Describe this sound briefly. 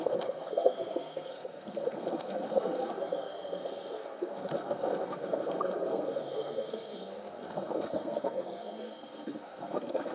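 A diver's breathing heard underwater.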